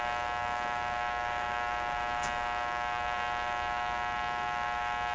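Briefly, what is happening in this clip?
Steady electrical buzzing hum with many even overtones, unchanging throughout.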